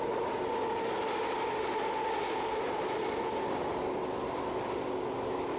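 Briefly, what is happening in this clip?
SMRT C151A metro train running, heard from inside the carriage: a steady rolling noise of wheels on rail with a few constant tones over it.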